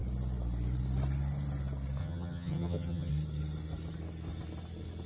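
Toyota Hilux four-wheel drive's engine pulling up a steep rocky track at low speed. The revs rise a little midway, then ease off as the vehicle moves away.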